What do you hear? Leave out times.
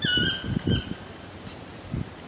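Birds calling in tropical forest.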